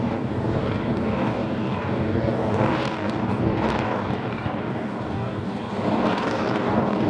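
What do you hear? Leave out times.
F-22 Raptor's twin Pratt & Whitney F119 turbofans: loud jet noise as the fighter takes off and flies.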